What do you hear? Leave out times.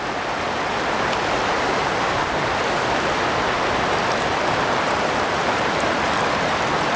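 Steady rush of river water flowing over shallow rapids and riffles.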